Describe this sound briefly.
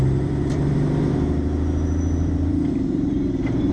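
Semi truck's diesel engine heard from inside the cab, pulling hard as the truck gets up to speed; its pitch climbs and drops back several times as it works up through the gears.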